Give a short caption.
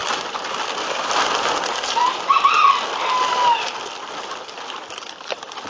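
Plastic sheeting rustling and crackling as it is pulled and spread along a trench.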